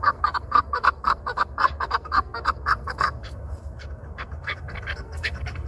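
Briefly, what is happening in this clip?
Chukar partridges calling.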